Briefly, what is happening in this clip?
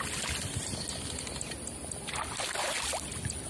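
A hooked snakehead thrashing and splashing at the water surface in several bursts.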